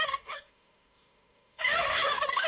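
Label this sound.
turkey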